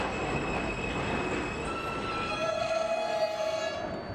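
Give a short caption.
New York City subway train moving slowly along an elevated station track: rolling noise with a high, steady wheel squeal.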